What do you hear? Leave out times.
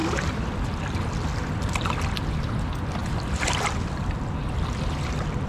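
Steady low rumble of wind and water.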